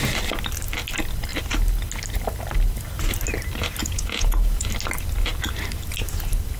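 Close-up chewing of a mouthful of Chipotle beef power bowl: soft, wet mouth clicks and smacks at irregular intervals. A metal fork scoops through the food in the bowl.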